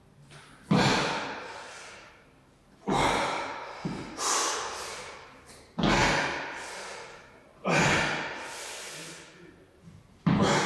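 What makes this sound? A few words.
breathing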